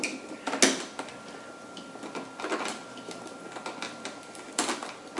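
Scattered light clicks and metallic taps from a screwdriver working the metal retention frame of a Threadripper CPU socket, with a sharper click about half a second in and another near the end.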